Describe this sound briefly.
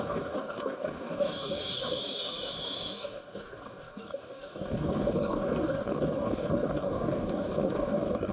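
Scuba diver breathing through a regulator underwater.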